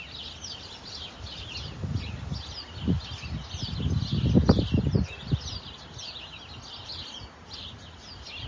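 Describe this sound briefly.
Small garden birds chirping and twittering continuously in a busy chorus, with several low muffled rumbles coming and going.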